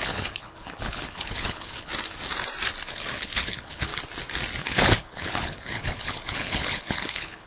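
Plastic anti-static bag crinkling and rustling as it is handled and opened and a motherboard is slid out of it, with one sharp, loud crackle a little past the middle. The crinkling thins out near the end.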